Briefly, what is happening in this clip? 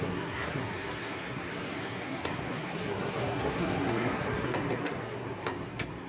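Sea surf washing steadily, with a few scattered sharp clinks of a metal spatula against an aluminium pot and a china plate as pieces of cooked tripe are lifted out.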